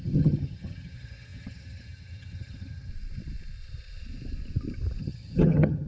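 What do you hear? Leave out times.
Muffled underwater sound: a steady low rumble of water moving over the microphone.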